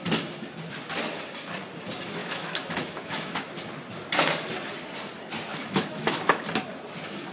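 Foosball table in play: irregular sharp knocks and clacks as the ball is struck by the player figures and bangs against the table, with a louder crack about four and a half seconds in and a few more around six seconds, over a steady background murmur.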